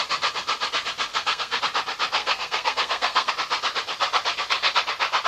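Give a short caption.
Steam locomotive 3801, a streamlined 4-6-2 Pacific, working a passenger train past: fast, steady exhaust beats over hissing steam, with the carriages clattering along the rails.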